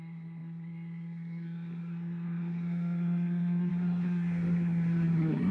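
Straight-piped 2001 Jaguar XJ8 3.2-litre V8, its exhaust cut off just after the manifold, driving past at steady throttle. The engine note grows steadily louder as the car approaches, then drops in pitch as it goes by near the end.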